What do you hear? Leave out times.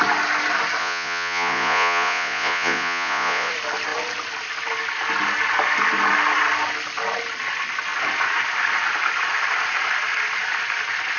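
Curry leaves sizzling and crackling loudly in hot oil with fried onions, a steady frying hiss.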